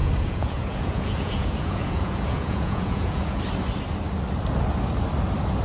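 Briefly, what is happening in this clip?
Insects trilling steadily at a high pitch in park vegetation.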